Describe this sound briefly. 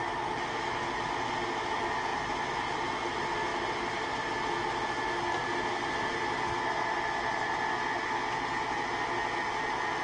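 Vertical milling machine's spindle running steadily with a drill bit in its chuck, drilling a half-inch-deep hole into a small part held in a machine vise.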